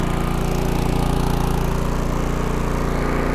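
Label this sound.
small engine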